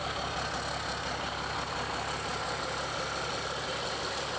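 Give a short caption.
John Deere 6076 inline six-cylinder turbo diesel engine running steadily.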